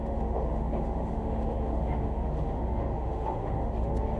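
Charter boat's engine running steadily with a low hum, heard muffled.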